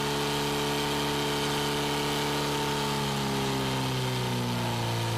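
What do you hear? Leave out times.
Portable fire pump engine running loud at high revs.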